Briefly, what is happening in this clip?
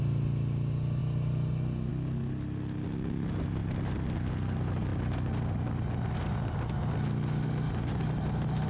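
A motorcycle engine running under way, its pitch climbing and falling several times as the throttle opens and closes through the bends, over a steady rush of wind and road noise.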